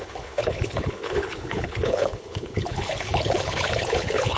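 Water splashing and trickling at an ice-fishing hole as a wet line is handled at the water's edge, with irregular short knocks and rustles.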